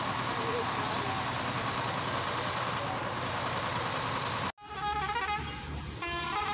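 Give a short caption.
Decorated passenger coach close by: its engine running steadily, with horn toots and people's voices in a busy mix.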